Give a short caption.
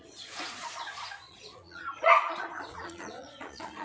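Flock of young aseel chickens clucking and calling.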